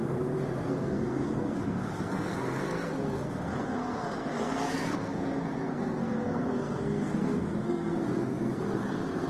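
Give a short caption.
A pack of BriSCA F1 stock cars racing, their big V8 engines revving and easing off as several cars run together.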